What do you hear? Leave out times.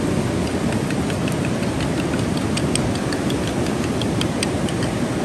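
A metal spoon clinks against a small bowl while beating egg wash.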